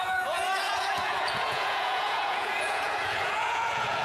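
A group of people yelling as they scramble up off the floor and run across an indoor sports court, shoes squeaking and feet thudding on the wooden floor. The sound starts abruptly and stays loud, with the hall's echo.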